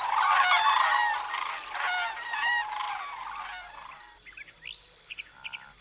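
A flock of migrating birds calling in flight: many overlapping calls that fade away over about four seconds. After that, only a few short chirps and trills.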